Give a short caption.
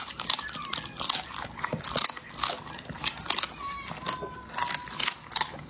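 A dog chewing and crunching raw meat and bone, with rapid, irregular bites and crunches throughout.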